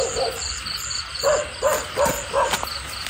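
Night insects chirping in a steady pulsing rhythm, a few pulses a second. Through it comes a string of short animal calls.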